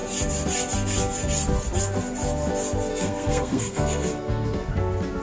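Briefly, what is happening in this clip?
A stiff bristle brush scrubbing back and forth over the bare, rusty sheet metal of a 1965 Mustang's dash panel, a continuous run of rasping strokes.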